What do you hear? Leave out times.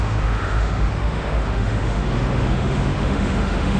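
City street traffic: vehicle engines running with a steady deep hum under general street noise.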